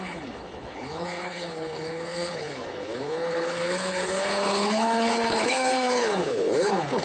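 Gas RC speedboat's two-stroke petrol engine running at speed, its pitch dipping and climbing with the throttle, then rising and falling rapidly several times near the end.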